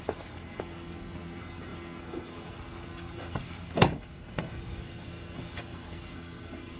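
Steady hum of an idling car engine, with a sharp knock about three and a half seconds in.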